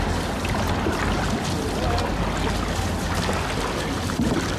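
Dragon boat paddles dipping and splashing in the water as the crew strokes past, over a low steady rumble. A single sharp knock about four and a half seconds in.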